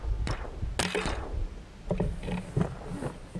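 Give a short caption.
A series of sharp clicks and knocks.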